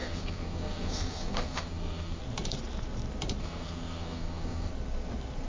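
A few scattered clicks of computer keys, some in close pairs, over a steady low hum.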